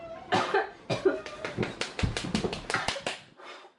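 A man coughing and gasping in pain from the extremely hot chip: one short voiced cough or groan, then a quick run of sharp, rapid breaths, roughly five a second, that stops shortly before the end.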